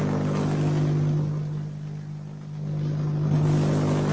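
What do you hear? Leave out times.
GU39B vacuum tube Tesla coil running, its spark discharges giving a steady buzz.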